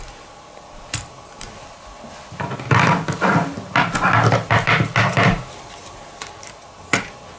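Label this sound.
building toy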